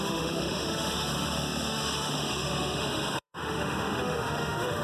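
Loud steady outdoor background noise with a low rumble, broken by a brief dropout a little past halfway before the same noise carries on.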